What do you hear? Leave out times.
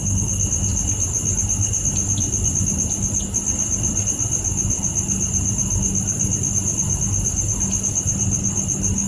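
Crickets chirping in a steady, unbroken high trill.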